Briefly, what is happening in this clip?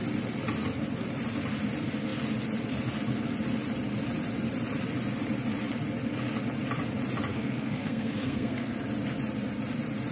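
Chicken and sliced red onions sizzling in a frying pan, a steady frying hiss, over a steady low hum.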